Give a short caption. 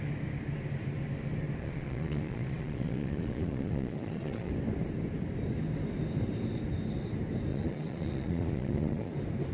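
A passenger train passing through on the near track.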